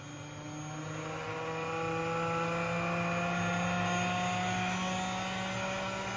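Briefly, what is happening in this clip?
Air compressor's electric motor and screw compressor unit running.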